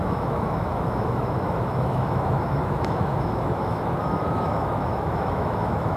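Steady outdoor background noise with crickets chirping faintly in an even, repeating pulse. A single faint click comes about two and a half seconds in.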